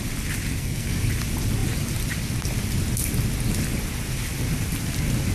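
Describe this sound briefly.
Steady rain falling on paving and foliage, a continuous hiss over a constant low rumble, with a few sharp drip ticks scattered through it.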